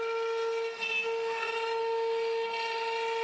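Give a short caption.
ShopBot Desktop CNC router's spindle running with a steady high whine and overtones while its 1/8-inch tapered ball-nose bit carves a shell shape into an American holly blank.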